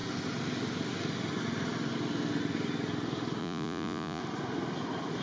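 Steady low hum of distant engine traffic.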